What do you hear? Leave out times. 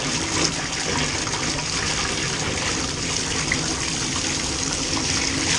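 Water pouring steadily from a Moen tub spout into a bathtub, splashing into the tub, with the faucet on its new cartridge running while the hot and cold sides are checked.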